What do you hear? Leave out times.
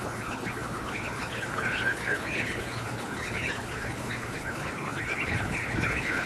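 A large flock of coastal birds calling faintly, many short high calls overlapping into a continuous chorus, over a low steady hum.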